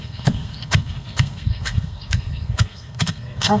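Wooden pestle pounding chopped spring onions with salt and chilli powder in a clay mortar, a steady rhythm of dull strikes at about two a second.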